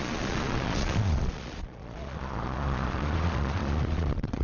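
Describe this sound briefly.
Wind buffeting the microphone in the open seat of a trike ultralight in flight, over the drone of its engine.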